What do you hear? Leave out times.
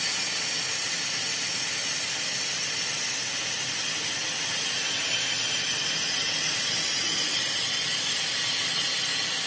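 CO2 laser engraving machine at work: a steady hiss of air blowing from the air-assist nozzle over the cutting spot, with the machine's fans and a faint high whine behind it.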